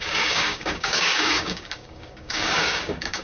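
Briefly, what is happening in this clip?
Wooden pallet loaded with an engine being shoved across a concrete floor in short pushes, the wood scraping on the concrete in about ten separate bursts.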